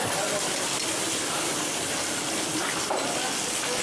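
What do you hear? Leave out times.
Beef sizzling on a hot flat-top griddle, a steady frying hiss, with a few sharp metal clicks from tongs and a steel tray.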